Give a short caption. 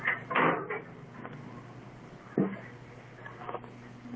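A door or cupboard being shut: a few knocks and clacks.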